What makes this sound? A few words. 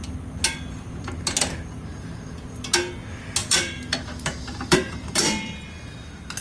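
brake spring tool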